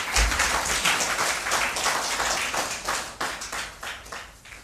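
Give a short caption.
Audience applauding.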